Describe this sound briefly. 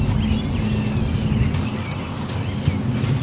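Hoofbeats of a horse led in hand over a gravel arena, light irregular steps, with birds chirping in the background and a faint steady low hum underneath.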